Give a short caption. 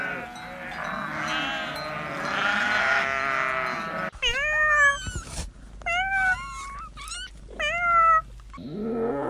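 A run of different animal calls cut one after another.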